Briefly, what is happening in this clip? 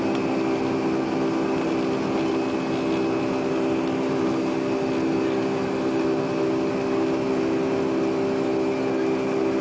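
Boeing 757 jet engine running steadily at low thrust while the airliner taxis, heard inside the cabin as a constant drone with a steady hum in it.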